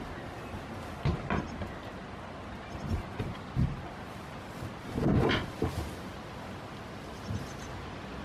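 A goat kid's hooves knocking on a wooden shed floor: a few scattered knocks, with the loudest cluster about five and a half seconds in.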